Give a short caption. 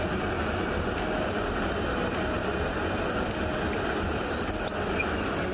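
Steady cabin noise of a car driving on a snow-covered road: engine and tyre noise heard from inside the car.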